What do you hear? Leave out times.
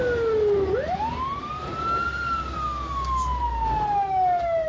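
Fire truck siren wailing, heard from inside the cab: each cycle rises quickly.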